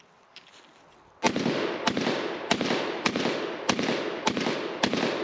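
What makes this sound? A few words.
shotgun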